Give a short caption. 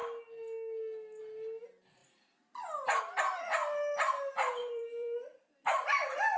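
A Blue Heeler (Australian cattle dog) howling: three long, drawn-out howls, each held at a steady pitch.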